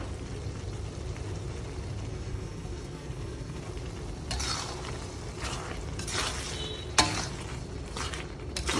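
Slotted spatula stirring and scraping a thick chilli sambal with beef lung around a wok as it simmers and sizzles, cooking down until the gravy thickens. A steady low bubbling fills the first half, then scraping strokes begin about halfway, with a sharp clack of the spatula against the wok about two-thirds through.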